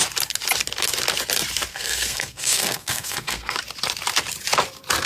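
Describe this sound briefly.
Clear photopolymer stamps on their plastic carrier sheets crinkling and crackling as they are handled and spread out.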